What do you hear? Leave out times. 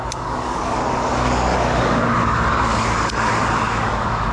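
Road traffic passing close by.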